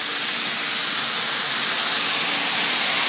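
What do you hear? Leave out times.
N scale model train running on its track: a steady rushing whir of small wheels on rail and its motor.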